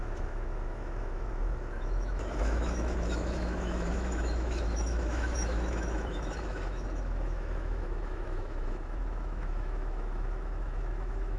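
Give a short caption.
Heavy diesel engine idling, a steady low rumble.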